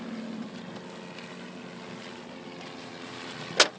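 Boat engine idling with a steady hum over a hiss of wind and water. Near the end, two short sharp puffs about a quarter second apart.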